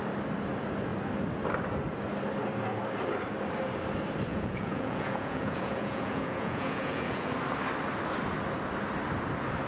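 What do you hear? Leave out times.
Volvo EC 700 B long-reach demolition excavator working, its Volvo D16 diesel engine running steadily under load while the high-reach arm works at the concrete.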